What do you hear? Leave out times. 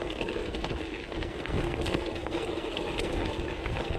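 Gravel bike riding over a loose gravel track: continuous tyre crunch and rattling, with a steady hum beneath and low wind rumble on the handlebar camera's microphone.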